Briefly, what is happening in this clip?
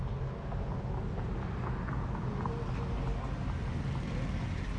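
Car driving, heard from a camera mounted on its roof: a steady low rumble of engine and road noise.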